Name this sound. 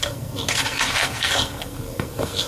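plastic box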